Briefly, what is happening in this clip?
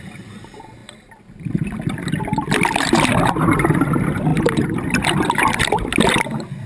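Scuba diver breathing through a regulator, heard underwater.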